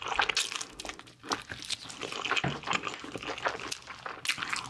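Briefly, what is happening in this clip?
Close-miked eating sounds: a person chewing and gnawing mala-stir-fried pig's trotters around their many small bones, heard as a steady stream of irregular short wet clicks and crunches.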